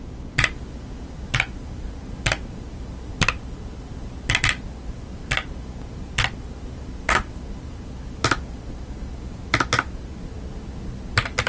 Sound effects > Objects / House appliances
Isolated key presses on a PC keyboard
I recorded the sounds of my PC's keyboard because I needed them for the UI in my game. I think they sound quite nice! I just cut some of the silence between the clicks. Otherwise, the audio hasn't been edited at all.
keys, computer, keyboard, typing